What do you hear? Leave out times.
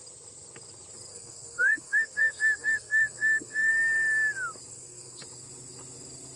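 Shepherd's whistle commands to a herding dog.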